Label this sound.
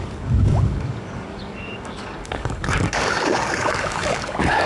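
fish splashing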